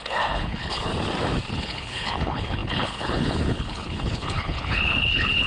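Mountain bike tyres crunching over loose, dusty gravel and rocks, with the bike rattling, as it descends at race speed. About four and a half seconds in, a long, steady high whistle comes from the spectators.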